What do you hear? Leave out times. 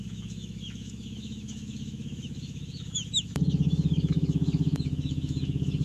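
A flock of broiler chickens calling continuously in many short high calls over a steady low hum.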